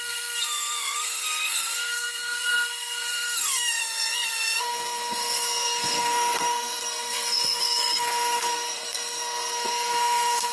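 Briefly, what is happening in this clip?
Power tools milling white ash boards.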